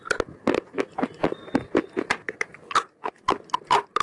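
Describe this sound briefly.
Close-miked biting and crunching of hard, brittle sticks: a rapid run of sharp cracks and crunches in clusters, with brief pauses between bites, picked up by a wired earphone microphone held right at the mouth.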